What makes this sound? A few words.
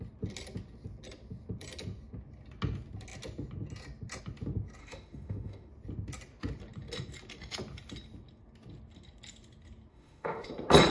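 screwdriver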